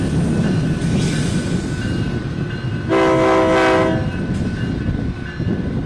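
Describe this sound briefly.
Diesel switch locomotive engine running close by as it crosses a road, with the grade-crossing bell ringing in an even repeating beat.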